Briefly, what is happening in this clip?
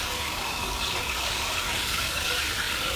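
Fermented plum liquid running through a siphon hose and splashing into a bucket in a steady gushing pour. The flow swells briefly.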